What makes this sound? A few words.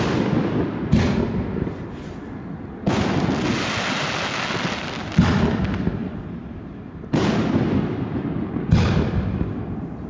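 fireworks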